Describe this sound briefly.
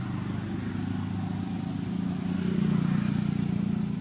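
A motor vehicle passing by.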